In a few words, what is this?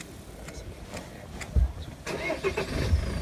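car engine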